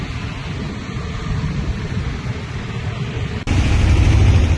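Steady hiss of heavy rain. A little under four seconds in it cuts abruptly to a louder stretch of rain with a deeper rumble underneath.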